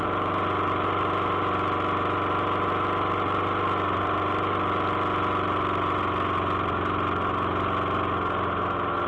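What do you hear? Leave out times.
Motorcycle engine running steadily at low speed, heard from the bike itself.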